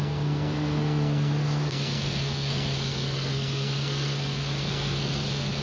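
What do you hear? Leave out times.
Yamaha FX Cruiser WaveRunner's four-stroke engine running steadily under way, with a rush of water and wind.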